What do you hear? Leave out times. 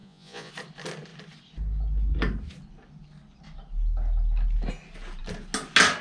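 Small metal parts being handled.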